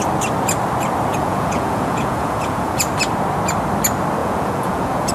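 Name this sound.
woodpecker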